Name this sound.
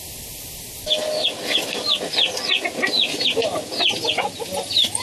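chicken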